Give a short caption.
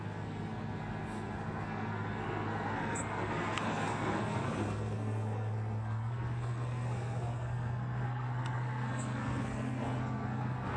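Cat 140M Series 2 motor grader's diesel engine running steadily while grading dirt.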